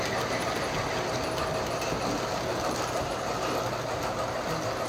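O gauge model freight train rolling past on the layout, a steady whirring clatter of its cars' wheels on the track.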